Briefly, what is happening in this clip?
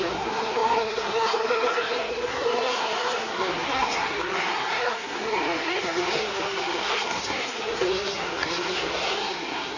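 Several small race-car engines running laps together on a dirt oval. Their overlapping pitches rise and fall as the cars accelerate down the straights and back off for the turns.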